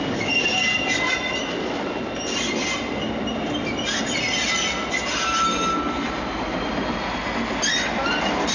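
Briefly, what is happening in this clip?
Class 57 diesel locomotive (a rebuilt Class 47 with an EMD engine) moving slowly through a curve, engine running, with high-pitched wheel squeal that comes and goes.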